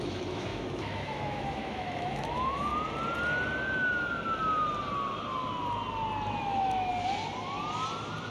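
Emergency vehicle siren wailing in slow cycles, each a quick rise in pitch followed by a longer slide down, over the noise of city street traffic.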